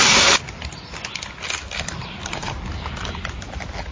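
Burger patties sizzling in a frying pan, cut off abruptly about half a second in, then near silence with a few faint clicks.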